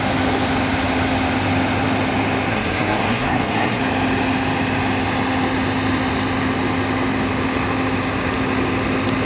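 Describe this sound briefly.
Steady machine hum: a constant low tone and a fainter deeper hum over an even hiss, barely changing in level.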